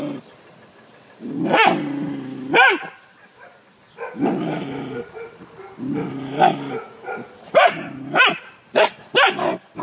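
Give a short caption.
A dog growling low in drawn-out bursts at a cat.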